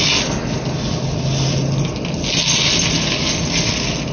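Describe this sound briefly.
Dry-roasted whole spices, coriander seeds and dried red chillies, rustling and pattering as they slide off a pan into a steel grinder jar, in two pours.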